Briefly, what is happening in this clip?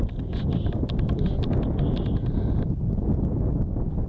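Wind buffeting the microphone, with scattered sharp clacks and knocks of loose rock blocks shifting and striking each other underfoot as hikers scramble over talus.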